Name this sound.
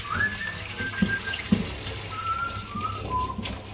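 pouring liquid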